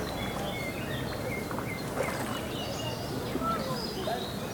Ukraine / Vinnytsia / project Alley 12,7 / sound #18 / water scooter
27 June 2020, 15:25